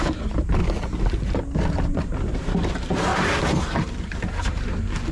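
Cardboard box being opened and unpacked by hand: scattered taps and knocks of cardboard and parts, with a longer rustle about three seconds in as the contents are slid out.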